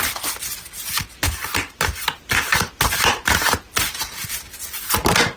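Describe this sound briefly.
Tarot cards being shuffled and handled, a run of quick, irregular papery snaps and rustles.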